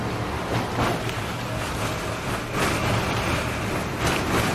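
Interior noise of a moving tram: a steady low hum and rumble of the car running along the rails, with a few separate clacks and knocks, the loudest about one, three and four seconds in.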